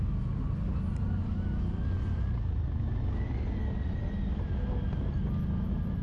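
CFMoto CForce 1000 ATV's V-twin engine running steadily while under way, with a faint whine that rises and then falls back in the middle.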